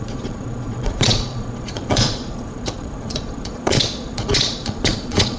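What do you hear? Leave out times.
Irregular clicks, taps and knocks of a laptop motherboard and its plastic parts being handled on a workbench.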